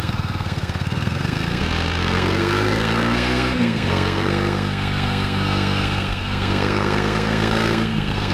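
Rusi Classic 250 motorcycle engine pulling away from a stop and accelerating. The revs climb and fall back twice at gear changes.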